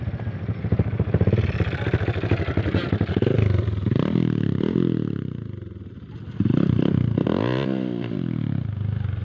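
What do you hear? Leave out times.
Trail motorcycles revving as they climb a steep dirt hill, the engine pitch rising and falling again and again as the riders work the throttle.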